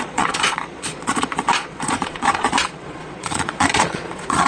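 A sharp knife slicing kernels off a fresh sweet corn cob: a run of short, crisp cutting strokes, a little under two a second.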